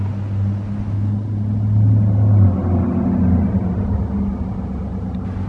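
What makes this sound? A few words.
vehicle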